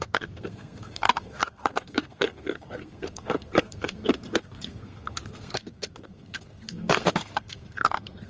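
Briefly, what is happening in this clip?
Dry grey clay being bitten and chewed close up: repeated runs of sharp, brittle crunches, grouped into clusters with short pauses between bites.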